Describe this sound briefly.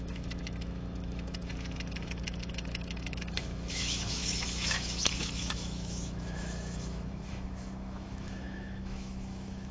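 A jet washer running in the background: a steady motor hum that shifts pitch a couple of times, with hissing bursts of spray that come and go.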